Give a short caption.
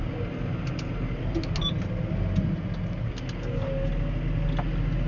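Modern tractor's diesel engine running steadily at low speed, heard from inside the cab as the tractor creeps forward, with a few light clicks and rattles over the hum.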